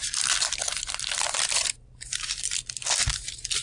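Paper wrapper of a 1990 Score hockey card pack being torn open and crumpled, a crisp crinkling crackle in two spells with a short pause about halfway.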